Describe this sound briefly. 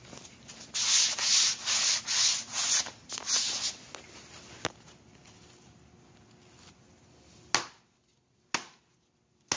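Clogged pleated paper engine air filter being handled: several rough rubbing strokes.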